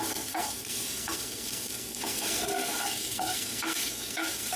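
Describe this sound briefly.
Sausage sizzling as it browns in a nonstick frying pan, with a meat chopper tool repeatedly tapping and scraping against the pan to break up the meat.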